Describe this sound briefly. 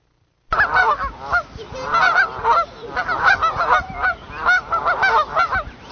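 Canada geese honking over and over, many short calls in quick succession from several birds.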